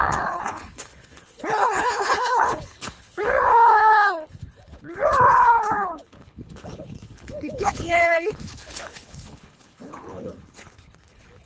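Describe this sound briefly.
Excited laughing and squealing from a toddler and an adult playing chase, in about eight loud bursts with quieter gaps between, several of them high and falling in pitch.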